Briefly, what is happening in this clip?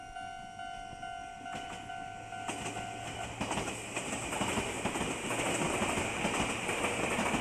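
Japanese level-crossing warning bell dinging in a steady repeated pattern while a commuter train runs through the crossing.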